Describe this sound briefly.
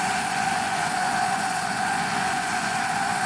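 JetCat PHT3 turboshaft turbine of a 1:4 scale Vario EC145 RC helicopter running steadily with its rotor turning.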